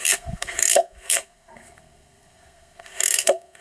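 Plastic trigger-operated robot claw being worked, its jaws opening and closing with short rasping, ratchet-like clicks. The clicks come in two bursts, one in the first second and a half and another near the end.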